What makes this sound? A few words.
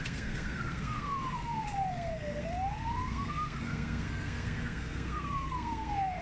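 fire engine siren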